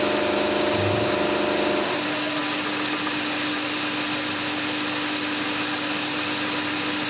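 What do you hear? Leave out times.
MAHO MH700C CNC milling machine running.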